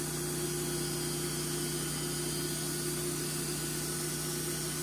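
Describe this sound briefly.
Homebuilt sawmill's engine running steadily with a constant hum.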